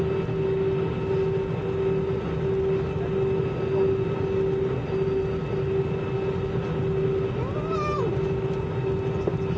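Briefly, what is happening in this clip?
Airliner cabin noise while taxiing: the jet engines and airflow run as a steady hum with a constant droning tone.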